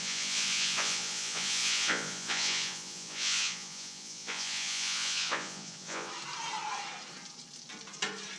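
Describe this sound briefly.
Water poured onto a hot Blackstone griddle's steel plate, flashing to steam with a loud, steady sizzling hiss that starts suddenly: steam-cleaning the cooktop.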